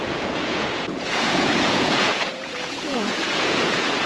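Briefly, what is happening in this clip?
Small waves washing up and draining back over a sandy beach, with wind buffeting the microphone.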